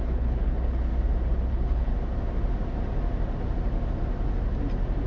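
Steady low rumble of a semi truck's diesel engine idling, heard from inside the sleeper cab.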